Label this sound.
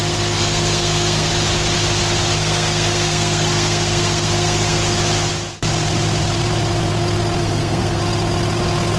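grain auger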